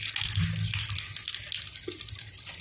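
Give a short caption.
Running water from a tap pouring onto a concrete floor, a steady spatter of many small splashes.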